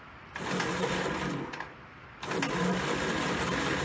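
1968 Gravely Custom Convertible 7.6 HP single-cylinder engine cranking over without firing, in two tries: one about half a second in lasting nearly two seconds, then after a short break cranking again. It turns over but never catches, for want of spark, which the owner suspects.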